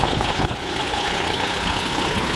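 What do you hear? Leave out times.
Racing kart engine heard from on board at speed.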